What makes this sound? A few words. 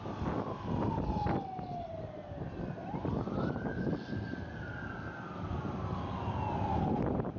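siren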